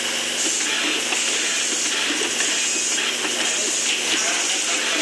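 Automated RFID card inlay machine running: steady machine noise with hissing that comes and goes in short spells about once a second as its head works over the plastic card sheet.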